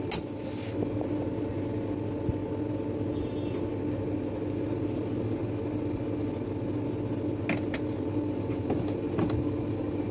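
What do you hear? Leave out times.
Light clicks and taps of a metal knife against a stainless steel worktop, scattered and in small clusters, over a steady background hum.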